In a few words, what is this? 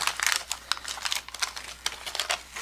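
card pack wrapper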